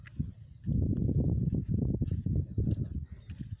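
Irregular low rumbling on the microphone of a handheld phone carried outdoors while walking. It starts about a second in and lasts about three seconds.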